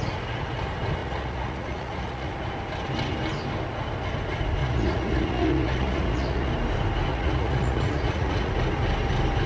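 Class 50 diesel locomotive's English Electric 16-cylinder engine running steadily as the locomotive moves slowly forward.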